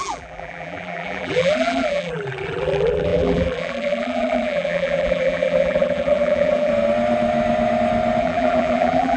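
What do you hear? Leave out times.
A 5-inch FPV freestyle quadcopter's brushless motors and propellers whining.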